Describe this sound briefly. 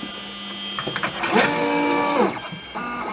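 Anet A8 3D printer's stepper motors whining in steady pitched tones that jump to new pitches as the print head and bed move while printing.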